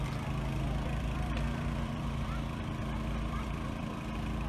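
Small engine of a hydraulic rescue-tool power unit running steadily while a hydraulic spreader forces a car door seam apart, with a couple of sharp cracks of the door giving way.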